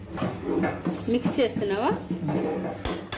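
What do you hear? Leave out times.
Metal spoon stirring and scraping chunks of goat tripe with onions in a metal cooking pan.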